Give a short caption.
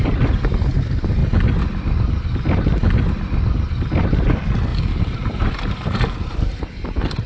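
Wind buffeting the action camera's microphone while a mountain bike rides down a dirt trail, with steady tyre rumble and frequent knocks and clatters from the bike over bumps.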